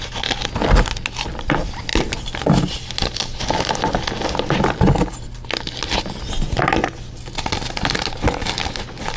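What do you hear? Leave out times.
A block of glitter-coated gym chalk is snapped and crushed by hand.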